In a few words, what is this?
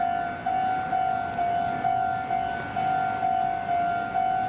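crossing bell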